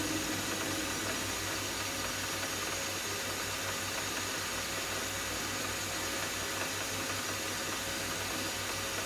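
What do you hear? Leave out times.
A few light knocks and clicks as a steel ball is handled against a pipe held in a lathe chuck.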